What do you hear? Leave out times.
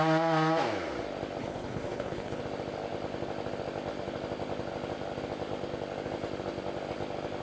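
Stihl 500i two-stroke chainsaw idling.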